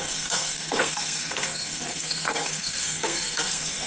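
Sliced onions and green chillies frying in oil in a non-stick pan, with a steady light sizzle. A wooden spatula scrapes and taps the pan in several separate strokes as they are stirred.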